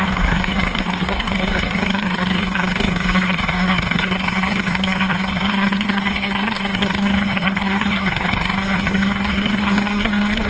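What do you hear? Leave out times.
Kawasaki ZX-12R's inline-four engine under way on a track. Its pitch climbs.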